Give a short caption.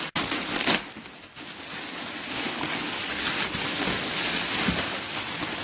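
Thin plastic carrier bags crinkling and rustling continuously as they are pulled and unwrapped by hand.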